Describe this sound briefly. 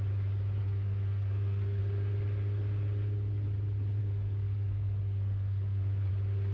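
Four-cylinder Econo4 race car engine running under load, heard from inside the car's cockpit.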